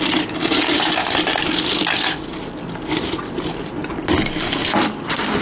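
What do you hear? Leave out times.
Potato crisps rattling and sliding inside a cardboard Mr. Potato canister as it is tipped and shaken, with crisps clattering out.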